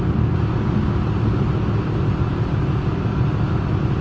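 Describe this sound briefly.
A machine running with a steady low rumble and hum.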